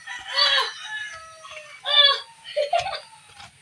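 Chickens clucking and calling, about four short separate calls.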